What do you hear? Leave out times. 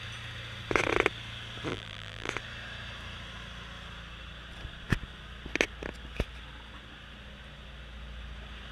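A motor boat's engine running steadily, with scattered sharp knocks and clatters.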